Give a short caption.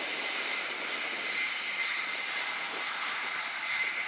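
Boeing 767 twin-jet airliner taxiing.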